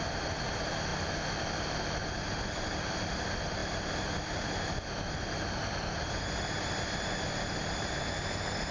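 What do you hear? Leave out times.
Flight Design CTSW light aircraft in flight: its Rotax 912 four-cylinder engine and propeller drone steadily, heard from outside the cabin with the rush of the airstream. The pitch shifts slightly now and then.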